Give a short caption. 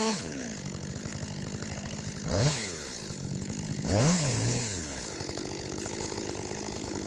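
Two-stroke chainsaw revving briefly and dropping back to idle.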